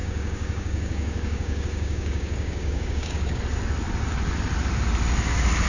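Diesel engine of a mobile circular sawmill running steadily, a low rapid chugging.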